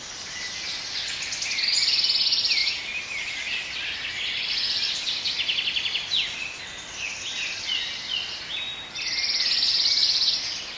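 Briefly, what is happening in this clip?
Tropical forest ambience.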